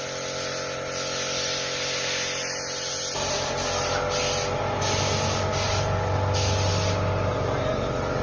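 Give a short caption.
Compressed-air spray gun spraying PU polish.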